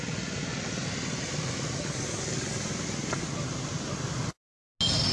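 Steady outdoor background noise, strongest in the low rumble. It cuts out for about half a second near the end, and after that break a few high chirps come in.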